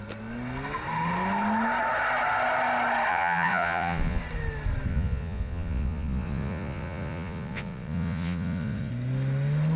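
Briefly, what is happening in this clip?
Mazda RX-8 being drifted: its twin-rotor Wankel rotary engine revs up in rising pitch while the tyres squeal on asphalt.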